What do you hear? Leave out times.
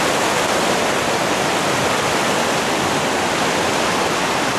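Mountain creek rushing and splashing over boulders in a steady, full roar of water.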